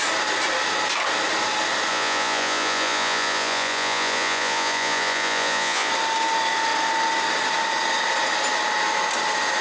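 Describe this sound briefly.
A steady mechanical whir runs throughout.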